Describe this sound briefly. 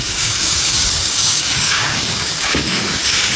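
Compressed-air blow gun hissing as it blows over a CRT television's circuit board and deflection yoke, in several stronger bursts of air.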